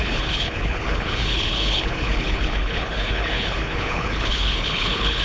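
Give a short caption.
Motor scooter riding along a street, heard from a camera mounted on the bike: a steady engine and road noise with wind rumbling on the microphone.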